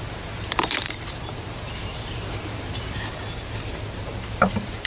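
Insects chirring steadily at a high pitch, with a brief clattering rattle about a second in as the old trolling motor's wire leads are picked up and handled.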